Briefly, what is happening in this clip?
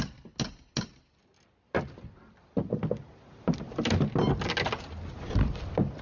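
Old wooden roof decking being torn out with a pry bar and hammer. Cracking and scraping wood comes first.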